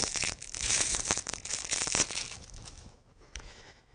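Crinkling and tearing of plastic packaging as a new marker pen is unwrapped, dying away after about two and a half seconds, with a couple of light clicks near the end.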